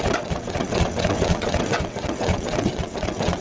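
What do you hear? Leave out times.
McCormick-Deering Model M 1 1/2 HP single-cylinder hit-and-miss stationary engine running steadily, ticking away in a fast, even clicking rhythm.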